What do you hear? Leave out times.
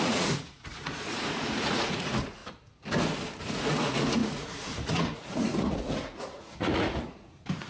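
A cardboard shipping box being cut open and unpacked. First come scattered short scrapes and ticks as it is cut open.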